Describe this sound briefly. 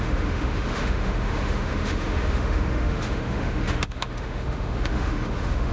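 Clothing rustling, scraping and knocks against a body-worn action camera as a man climbs out through a crawl space vent, over a steady low rumble on the microphone.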